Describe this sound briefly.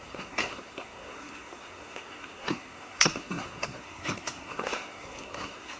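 Someone eating rice and fish with their fingers, with scattered soft clicks and mouth smacks of chewing and handling the food.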